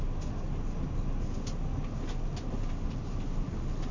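Interior of an R46 subway car running along the track: a steady low rumble with scattered sharp clicks.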